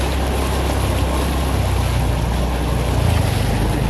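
Motor scooter engine running steadily while it rides through shin-deep flood water, with a constant rush and splash of water around it.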